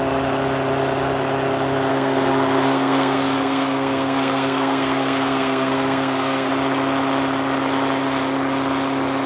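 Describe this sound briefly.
Steady rushing of rail-welding preheater burners blowing flame onto a rail joint, over the steady drone of a small engine-driven unit that feeds them. The sound holds unchanged throughout: the rail is being preheated before the weld.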